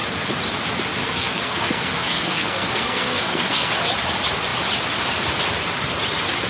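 Small birds chirping: a steady run of short, high calls over a constant outdoor hiss.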